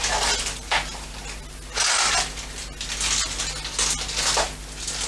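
Short rustling and scraping handling noises, about five separate ones, the loudest and longest about two seconds in, over a low steady hum.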